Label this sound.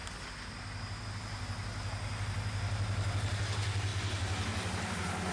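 diesel locomotive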